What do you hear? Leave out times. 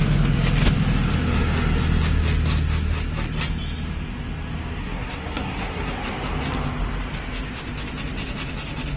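Emery paper scraping in short, irregular strokes on the contact points of a Roots electric horn, cleaning them before tuning. A steady low vehicle rumble runs underneath.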